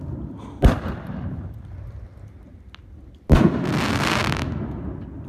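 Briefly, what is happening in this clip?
Firework cake shells bursting overhead.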